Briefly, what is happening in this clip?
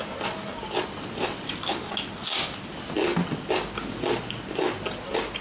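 Close-up eating sounds of a meal of rice and fish curry eaten by hand.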